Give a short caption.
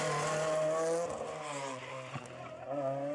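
Two Renault Clio rally cars' engines running hard. The first holds high revs through a bend, its note wavering.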